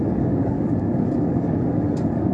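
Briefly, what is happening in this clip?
Steady cabin noise inside an Airbus A320 on approach: the hum of its IAE V2500 engines and rushing airflow, unchanging throughout.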